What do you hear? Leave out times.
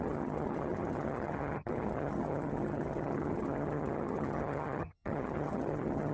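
Loud, heavily distorted edit audio.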